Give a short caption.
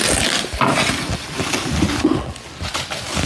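Clear plastic packaging bag crinkling and rustling in irregular bursts as a new coffee maker is unwrapped.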